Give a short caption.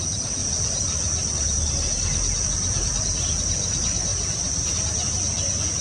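Insects, such as crickets or cicadas, give a steady, unbroken high-pitched drone, over a low background rumble.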